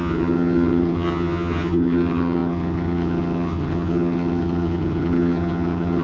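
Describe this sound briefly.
Motocross dirt bike engines racing.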